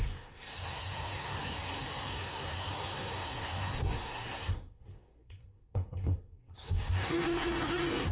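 Cordless screwdriver with a Phillips bit driving a screw through a metal mounting plate into a plastic drywall anchor. The motor runs steadily for about four seconds, a few knocks follow, and a second, shorter run comes near the end.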